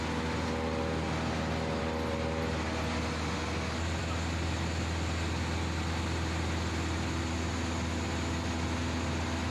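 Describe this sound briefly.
Cabin drone of a single-engine Cessna's piston engine and propeller in cruise flight: a steady hum with a pitched, many-toned note.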